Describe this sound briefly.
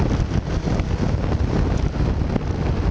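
Sport motorcycle engine running at road speed, heard through heavy wind noise on the microphone.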